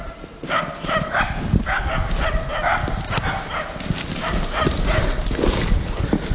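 Hunting dog barking over and over in short, high calls, baying at a wild boar held at bay, with the crunch of running footsteps through dry leaves and brush.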